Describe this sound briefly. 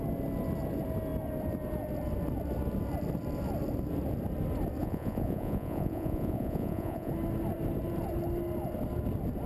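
Wind rushing over a camera mounted on the side of a moving Pierce fire truck, heard over the truck's engine and road noise. A siren cycles rapidly up and down faintly underneath.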